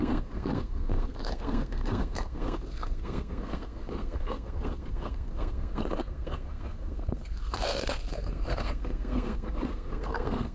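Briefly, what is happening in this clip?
Close-miked ice eating: bites into a soft, frosty block of freezer ice and continuous crunchy chewing.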